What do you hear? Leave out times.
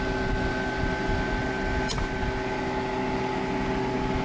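A steady mechanical drone, a low hum with several held higher tones, from an engine or motor running nearby.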